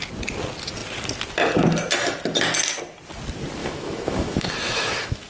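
Beer pouring from a glass bottle into a stemmed tulip glass, then the bottle and glass handled on a table, with several knocks and clinks about a second in.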